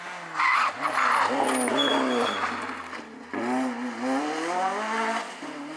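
Renault Clio rally car engine dropping in revs as it slows for a corner, then revving up again as it accelerates away, with a loud crackle about half a second in. Its note breaks off about three seconds in and starts low again, rising as the car pulls away.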